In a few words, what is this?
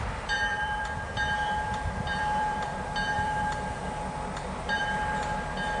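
locomotive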